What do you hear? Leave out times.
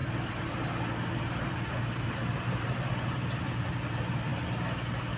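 Container trailer truck's diesel engine running steadily while driving, with tyre and road noise, heard from inside the cab as an even low hum.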